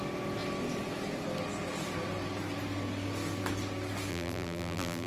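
Steady mechanical hum and whir of kitchen appliances running, with a low hum that grows stronger about one and a half seconds in.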